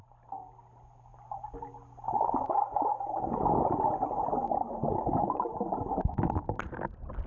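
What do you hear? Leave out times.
Muffled gurgling and sloshing of pool water, heard by a camera held underwater. It rises and falls in surges, with scattered knocks and clicks.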